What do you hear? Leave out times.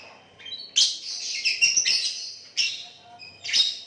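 Caged lovebirds chirping with sharp, shrill calls.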